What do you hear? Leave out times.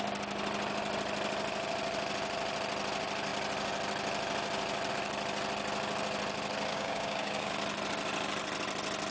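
Freshly rebuilt 15 HP Briggs and Stratton lawn tractor engine running steadily at idle on its first start after the rebuild.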